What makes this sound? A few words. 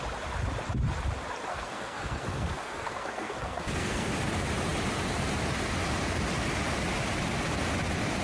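waterfall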